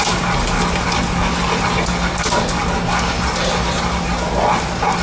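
A wooden spoon stirring thick béchamel sauce in a stainless steel saucepan, giving faint scrapes and soft clicks against the pot over a steady low hum.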